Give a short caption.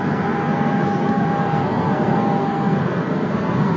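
Running noise of an E3-series Komachi Shinkansen train heard inside the passenger car: a steady low noise of wheels on rails.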